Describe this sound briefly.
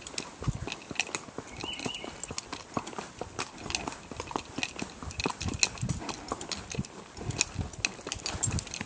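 A ridden horse's hooves striking a gravel drive, heard from the saddle: a steady run of hoofbeats with gravel crunching under them.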